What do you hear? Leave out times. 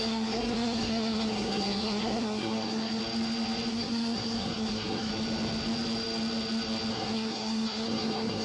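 Quadcopter drone's electric motors and propellers humming loudly and steadily, with a high whine above, the pitch wavering briefly a couple of times.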